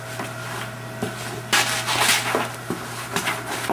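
Handling noise from a handheld camera being moved about: soft irregular knocks and rustles, a little louder about two seconds in, over a low steady hum.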